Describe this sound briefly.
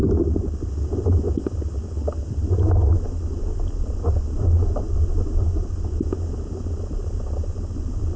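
Mountain stream water heard from a camera held underwater: a steady low rumble with scattered clicks and knocks.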